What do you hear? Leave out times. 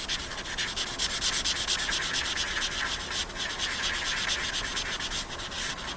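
Marker tip rubbing on paper in quick back-and-forth colouring strokes, faint and scratchy.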